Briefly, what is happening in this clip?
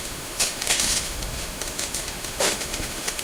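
Wrapper of a Topps baseball card pack crinkling and tearing as it is pulled open by hand, in several short bursts.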